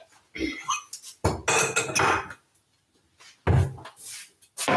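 Crockery being handled on a kitchen counter: a few clinks and scraping clatter, then two sharp knocks near the end as dishes are set down.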